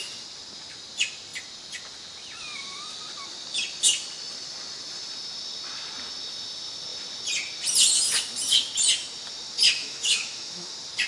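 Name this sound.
insects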